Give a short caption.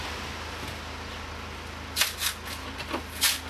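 Irregular sharp wooden clacks and knocks of thin split wooden shakes being handled and knocked together by hand, over a steady low hum.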